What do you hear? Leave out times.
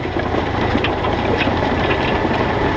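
Kuhn Discover XM disc harrow working soil behind a Kirovets K-700A tractor: its discs and frame rattle and clatter with many small knocks over the steady run of the tractor's diesel engine.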